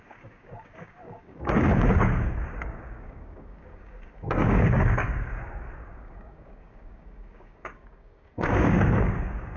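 Three shotgun shots, about three and four seconds apart, each a sharp report trailing off in a long rumbling echo.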